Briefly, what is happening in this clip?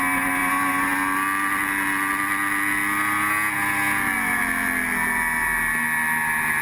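Sportbike engine at high revs heard from the onboard camera, with wind rush over the fairing.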